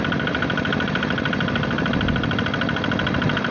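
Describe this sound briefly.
Single-cylinder diesel engine of a Kubota walking tractor running steadily under load, with a fast, even chugging, as it pulls a loaded trailer through paddy mud.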